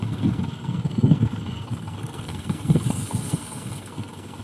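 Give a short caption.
Mahindra tractor's diesel engine running while its hydraulic tipping trolley is raised to dump a load of crop straw.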